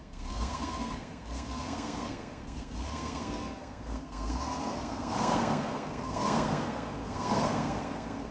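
1968 Pontiac Firebird's 350 HO V8 running through its exhaust with a low rumble, blipped three times about halfway through.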